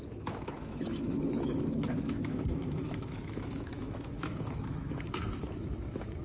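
Skateboard wheels rolling over brick paving: a low rumble that swells a second or two in, with scattered sharp clacks.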